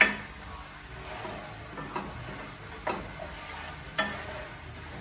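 Wooden spoon stirring and scraping meat in barbecue sauce in a stainless steel frying pan, the pan softly sizzling on a gas burner, with four sharp knocks of the spoon against the pan.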